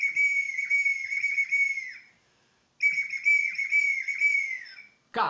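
A small whistle held between the lips, blown in two phrases of about two seconds each: a steady high tone broken by quick downward dips, falling away at the end of each phrase. A man's voice begins right at the end.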